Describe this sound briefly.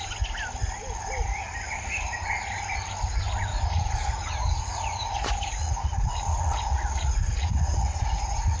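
Savanna ambience: many small birds chirping and twittering over a steady insect drone.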